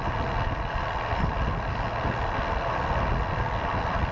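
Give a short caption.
Steady wind rumble and road noise from a camera riding on a moving road bicycle.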